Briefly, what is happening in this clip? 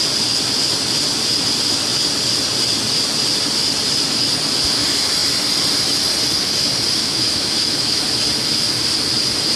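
MAN Roland 304 sheetfed offset printing press running.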